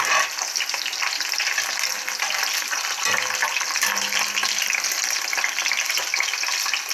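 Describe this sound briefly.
Lamb liver sizzling and crackling in hot oil in a cast-iron frying pan, with the occasional scrape and tap of a metal spatula turning the pieces.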